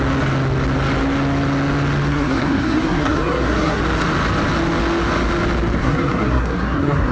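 On-board sound of a front-wheel-drive sport compact race car's engine running hard at steady speed around an oval, its pitch drifting slightly up and down as the throttle is eased and reapplied, over a constant rush of road and wind noise.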